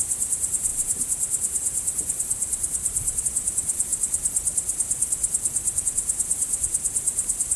Lokovec, Čepovan, Slovenija - two deers